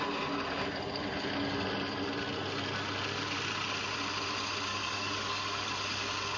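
Drill press running steadily, its twist bit boring into a steel bar clamped in the drill-press vise, with a constant motor hum.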